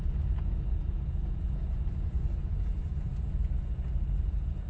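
Car running, a steady low rumble heard from inside the cabin.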